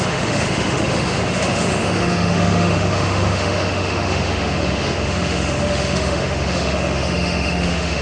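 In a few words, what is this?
boat motor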